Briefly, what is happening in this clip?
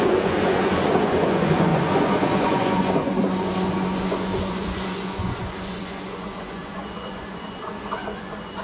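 NS yellow double-decker electric train passing close along the platform.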